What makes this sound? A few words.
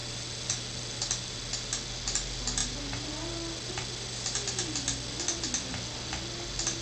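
computer mouse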